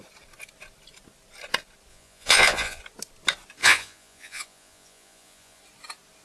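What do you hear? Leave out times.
Small metal clicks, taps and scrapes as a screwdriver and a pick work on the rusty sheet-metal parts of an antique Louxor Supra bicycle lantern.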